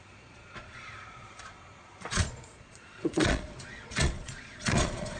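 Stainless steel French fry cutter with suction-cup feet being worked to push a potato through its cutting grid. After a couple of quiet seconds there is a run of loud, sharp knocks about every three-quarters of a second.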